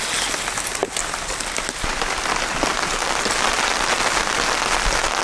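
Rain falling hard, a steady hiss dotted with many small drop ticks, with two sharper clicks about a half and one and a half seconds in.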